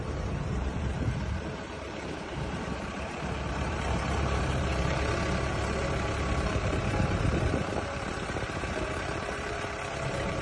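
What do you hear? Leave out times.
Kubota DC93 combine harvester's diesel engine running steadily at idle, heard close up in the engine bay.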